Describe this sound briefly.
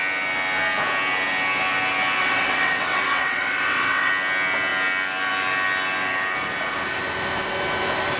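Woodworking machinery of an automated lumber sawing line running: a loud, steady whine made of many held tones, with no separate knocks.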